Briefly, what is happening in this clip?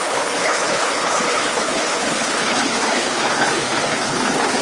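A field of tour-type modified race cars running at full throttle, their V8 engines a steady layered drone.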